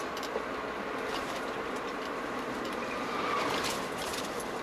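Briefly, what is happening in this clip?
Car driving at a steady road speed heard from inside the cabin: continuous engine and tyre noise.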